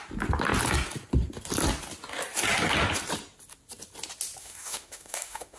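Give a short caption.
Thick slime being squeezed, folded and stretched by hand, making dense wet crackling with small pops.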